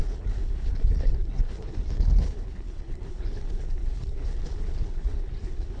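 Wind buffeting an outdoor microphone: a low, gusty rumble that swells and eases.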